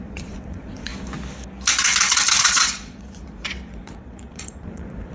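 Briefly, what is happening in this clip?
Raw chicken breast being folded and pressed on a wooden cutting board, with small soft clicks and squishes.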